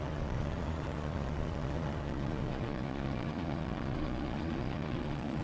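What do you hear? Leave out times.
Diesel engines of road-paving machines, an asphalt paver among them, running in a steady drone.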